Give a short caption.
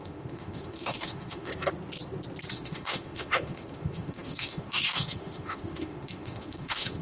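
Crinkling and scratching of plastic packaging, irregular short crackles, as hands work to open a small makeup palette.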